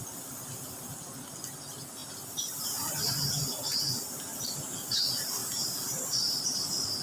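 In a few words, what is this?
insect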